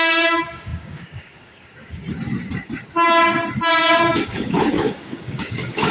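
Horn of an approaching KRL Commuter Line electric train, sounded in three short blasts: one at the start, then two in quick succession about three seconds in, over the rising rumble of the train drawing in.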